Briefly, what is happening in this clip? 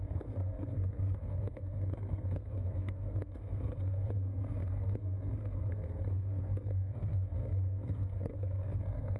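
Steady wind rush and road rumble picked up by a seat-post-mounted GoPro Hero 2 as the bicycle rolls along the road: a loud, unbroken drone with a strong low hum.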